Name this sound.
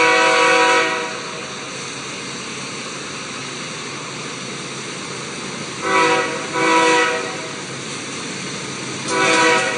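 train horn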